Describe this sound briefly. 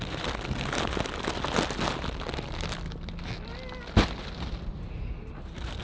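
Plastic grocery bags rustling and crinkling as they are handled.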